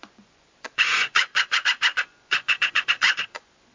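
Camera being handled to refocus it: a brief rustle, then two quick runs of sharp clicks, about six or seven a second.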